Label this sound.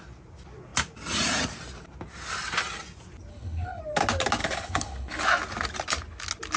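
printer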